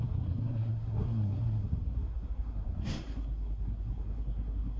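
Honda CB500F parallel-twin motorcycle engine running with the bike under way, a steady drone. About one and a half seconds in it gives way to a lower, evenly pulsing engine note at low speed, with a short burst of noise near four seconds.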